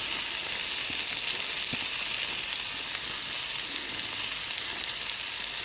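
Steady sizzle and fine crackle of food frying in a pan on a gas burner. Under it, a few soft knocks and scrapes from a wooden pestle working mashed potato through a conical stainless-steel sieve.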